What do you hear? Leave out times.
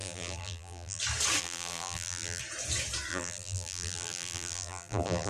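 Kitchen tap water running and splashing into a plastic basin as dishes and a plastic flask are rinsed by hand.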